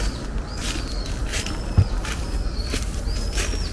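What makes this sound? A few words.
footsteps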